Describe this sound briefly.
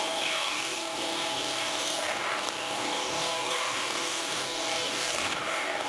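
CNC metal spinning machine running, its roller tool rubbing hard against a spinning sheet-metal cone as it forms it, with a steady rasp and a machine whine.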